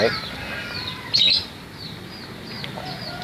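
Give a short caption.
Small birds chirping steadily in the background.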